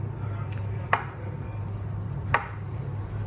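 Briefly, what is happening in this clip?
Hand dredging a marinated chicken leg in a plate of flour: soft pressing and patting, with a few sharp taps against the plate over a steady low hum.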